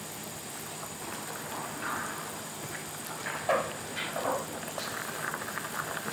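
Doenjang jjigae bubbling at a simmer in a pot, a steady fine crackle, with a wooden spoon stirring through the stew a little before halfway.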